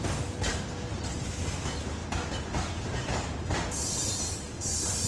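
Freight train of covered hopper wagons rolling past close by, with a steady rumble and repeated clicks and knocks of the wheels over the rail joints. Near the end come two bursts of high-pitched hissing squeal from the wheels.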